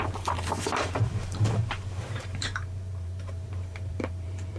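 Paper pages of a small booklet rustling and flapping as a page is turned and the booklet handled, sharpest at the start and about half a second in, then a few light taps. A steady low hum runs underneath.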